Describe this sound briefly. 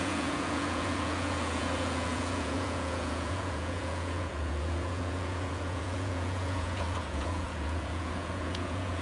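New Holland W170 TC wheel loader's diesel engine running with a steady low hum as the loader drives and works.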